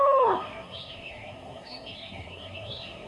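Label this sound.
owl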